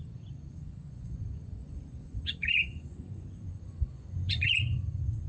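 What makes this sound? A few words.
bulbul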